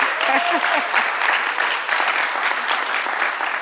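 A roomful of people applauding steadily, with a faint voice over it in about the first second.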